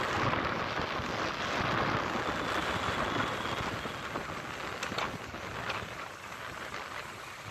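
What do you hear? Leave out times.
Wind rushing over a helmet-mounted microphone on a moving motorcycle, mixed with road noise.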